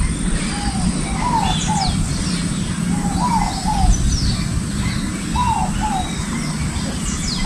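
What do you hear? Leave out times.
Birds calling.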